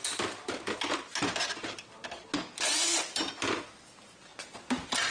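Cordless drill/driver spinning briefly, about half a second, about two and a half seconds in, backing out a screw from the tape dispenser's front plate. It is set among clicks and clatter of metal parts and tools being handled.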